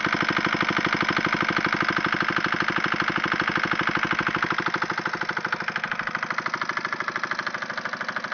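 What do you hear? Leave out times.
Yanmar A2 single-cylinder diesel engine running with rapid, even firing beats.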